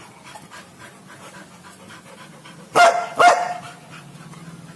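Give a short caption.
Labrador retrievers barking behind a kennel gate.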